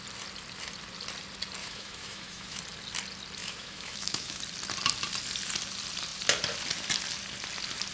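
Chicken breasts searing in hot olive oil in a skillet: a steady sizzle and crackle of frying, broken by a few sharp clicks of metal tongs against the pan. The sizzle grows denser near the end.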